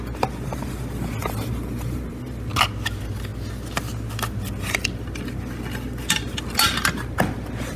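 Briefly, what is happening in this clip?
Hard plastic cassette case and a BASF Chrome Maxima II cassette clicking and clacking as the case is opened and the tape taken out. The clicks are scattered.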